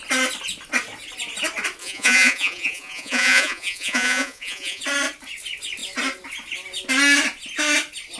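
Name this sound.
duck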